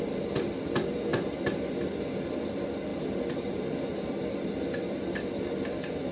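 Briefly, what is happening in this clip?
Light metallic clicks and taps as a red-hot 3/16-inch steel bar is bent into an S hook around the anvil horn with a bending rod.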